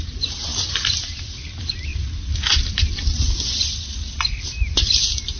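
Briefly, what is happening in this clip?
Scattered light clicks and rustles from plastic mesh netting being handled and spread, with a few faint bird chirps and a low wind rumble on the microphone.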